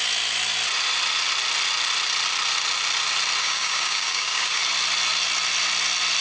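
LightPro 3000 curb groove cutter running steadily, its blade cutting a groove into a concrete landscape curb: a steady grinding hiss over the motor's low tone. The low tone drops away about half a second in and comes back near the end.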